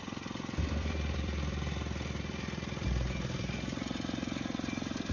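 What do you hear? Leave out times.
Belt-driven sugarcane juice crusher running: its gears and rollers turn and crush cane stalks fed through them, with a low drone that comes and goes.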